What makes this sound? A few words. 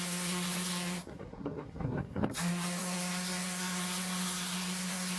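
steam whistle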